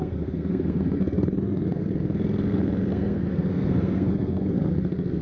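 KTM RC sport bike's single-cylinder engine running steadily while riding slowly in a line of motorcycles.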